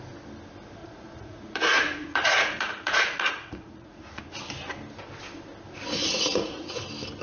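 A kitchen knife scoring soft ripe papaya flesh down to a plastic cutting board: a run of short scraping strokes about two seconds in, a few more later, and a longer scrape near the end.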